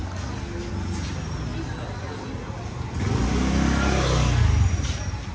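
A motor scooter's small engine passing close by: it swells about three seconds in, peaks, then drops away about four and a half seconds in. Low traffic hum runs underneath.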